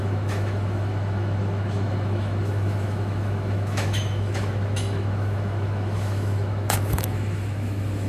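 A steady low hum from room equipment, with a few scattered light knocks and clicks as objects are handled, and a quick cluster of handling clicks near the end.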